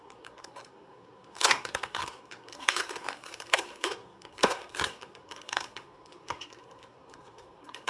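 Twisting balloons being twisted and squeezed by hand: a run of short, sharp latex squeaks and rubs that starts about a second in and thins out to a few clicks near the end.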